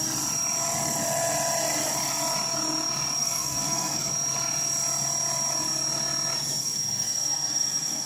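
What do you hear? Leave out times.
Radio-controlled flybarless helicopter hovering low, its rotor and motor running with a steady high whine.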